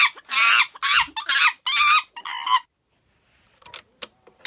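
A rapid string of loud, wavering squawk-like calls for about the first three seconds. About four seconds in come four sharp clicks from the Dual 1228 turntable's mechanism.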